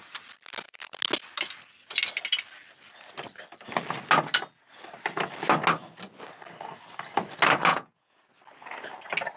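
Light metallic clanks, knocks and rattles of an aluminium stepladder being climbed and a hanging bug zapper being handled and unhooked, with louder knocks about three and a half, five and a half and seven and a half seconds in.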